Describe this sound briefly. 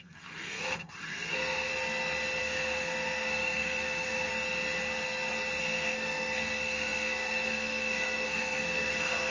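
An electric power tool motor briefly starts.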